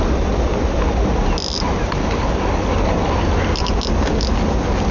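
Crickets and other insects trilling steadily, with a few short high chirps, most of them around four seconds in, over a low rumble.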